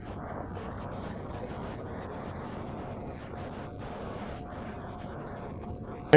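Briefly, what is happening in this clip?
Wind buffeting the microphone on an open deck: a steady low rumbling rush.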